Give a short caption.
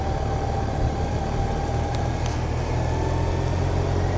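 Motorcycle engine running while riding, heard under a steady rush of riding noise.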